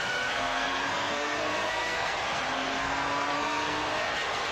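MG Metro 6R4 rally car's V6 engine heard from inside the cabin, accelerating hard: the pitch climbs, drops back at an upshift, climbs again, then falls as the driver eases off near the end.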